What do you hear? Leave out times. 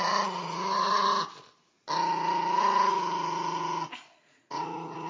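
Small long-haired dog growling angrily, guarding its pillow as a hand tugs it away.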